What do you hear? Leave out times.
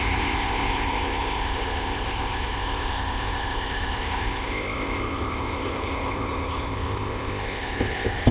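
Small boat engine running steadily at idle, a low even hum.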